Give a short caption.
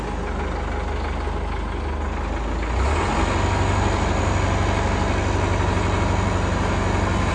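Caterpillar 944 wheel loader's diesel engine running steadily.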